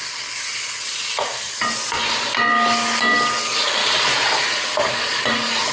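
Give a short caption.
Raw bone-in meat chunks sizzling in hot oil in a metal pot, a steady frying hiss.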